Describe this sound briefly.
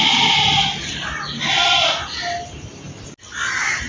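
Goats bleating in the background, several separate calls, mixed with crows cawing.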